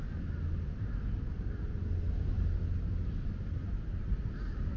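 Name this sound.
ambience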